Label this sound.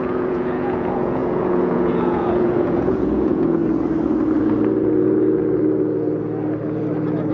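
engine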